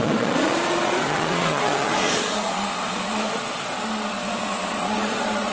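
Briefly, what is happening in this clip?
Drag-racing car engine running loud at high revs.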